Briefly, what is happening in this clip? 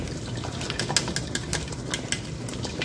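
Spoon scraping and tapping against a metal fine-mesh strainer as ground chile sauce is worked through it into a pot.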